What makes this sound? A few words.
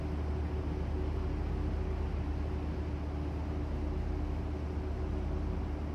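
boat engine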